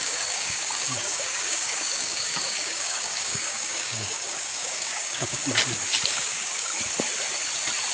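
Steady rush of a shallow forest stream, with a steady high-pitched hiss above it and a few footsteps on gravel and dead leaves.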